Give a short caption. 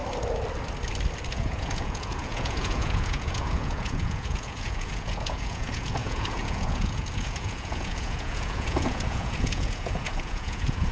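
Wind buffeting the camera microphone on a moving road bike, a steady low rumble, with scattered small clicks and rattles from the bike.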